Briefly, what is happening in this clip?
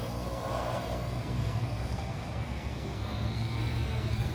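Motorcycle engine running at low speed through a cone slalom, the revs rising and falling with the throttle.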